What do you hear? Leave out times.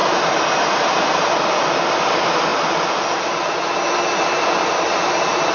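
Jet airliner's turbofan engines running steadily, a loud even rush with a faint high whine.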